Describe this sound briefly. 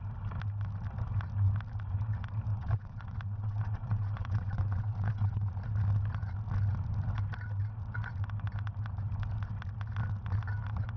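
Mountain bike ridden fast over a rough, muddy dirt trail, heard from a camera riding along: a steady rumble of tyres and rushing air with frequent rattles and knocks from the bumps.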